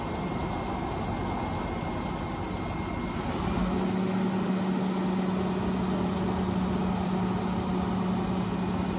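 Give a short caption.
The diesel engine of a Ford F750 digger-derrick truck runs steadily while the Terex Commander 4047 boom is being worked.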